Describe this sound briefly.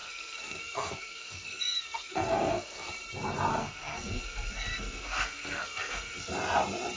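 A small indoor toy quadcopter's propellers whine steadily throughout, while a French bulldog barks over and over in short bursts as it chases the drone.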